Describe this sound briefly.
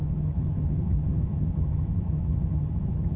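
Truck engine running, heard inside the cab as a steady low rumble.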